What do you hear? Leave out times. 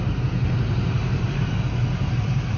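Pickup truck engine running steadily and evenly, with no clear revving.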